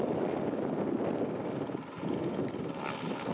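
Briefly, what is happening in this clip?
Airbus AS350 Squirrel helicopter flying low and drawing closer, its main rotor and turbine engine making a loud, steady whirring noise.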